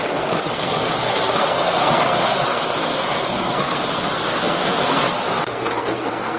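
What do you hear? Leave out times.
Postwar Lionel O-gauge model trains running on three-rail track: a steady whir of electric motors and clatter of wheels on the rails.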